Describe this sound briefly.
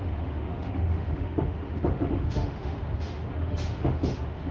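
A passenger train running, heard from aboard: a steady low rumble with scattered irregular clicks and knocks from the wheels on the track.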